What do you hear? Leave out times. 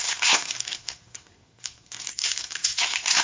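Foil trading-card pack wrappers crinkling and tearing as packs are opened, with cards handled and set down on a pile, in repeated short bursts of rustling with brief quiet gaps.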